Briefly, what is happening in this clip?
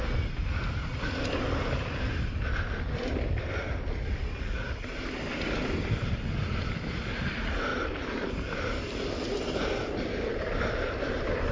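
Wind rushing over a helmet or chest camera's microphone as a mountain bike rides fast downhill, with tyres running on dirt and the bike clattering over bumps. The rush is steady and loud throughout, with scattered short knocks.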